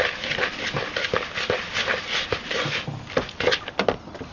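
Spoon stirring a thick batter of flour, egg and grated courgette in a plastic mixing bowl: repeated scraping and knocking strokes, about three a second, dying away near the end.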